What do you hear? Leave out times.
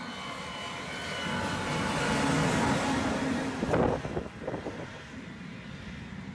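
John Deere S790 combines driving by on the road.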